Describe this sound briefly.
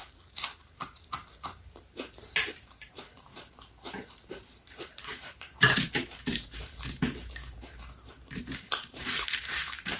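Close-miked chewing and crunching of puffed rice (muri) mixed with chicken curry, with wet mouth sounds.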